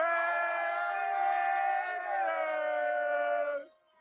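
Men yelling a long drawn-out 'Raiders!' through cupped hands, one held shout of nearly four seconds that dips slightly in pitch near the end before cutting off.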